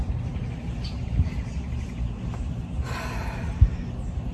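Outdoor ambience: a steady low rumble, with a short rustle about three seconds in and a single soft knock just after it, from hands working succulent cuttings into potting soil.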